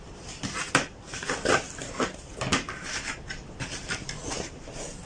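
Cardboard pieces and a hot glue gun being handled on a tabletop: faint, scattered rustles and light taps at uneven intervals.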